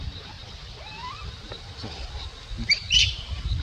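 Infant macaque calling: a short rising whimper about a second in, then a brief high squeal just after three seconds. A low rumble runs underneath.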